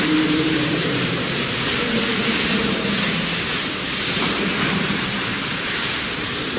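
A chalkboard duster wiping chalk off a chalkboard in quick, repeated rubbing strokes, which stop near the end.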